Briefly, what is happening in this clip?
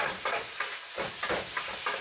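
Ground beef sizzling in a Salad Master stainless steel skillet while a plastic meat chopper scrapes and jabs through it, breaking the meat into small crumbles.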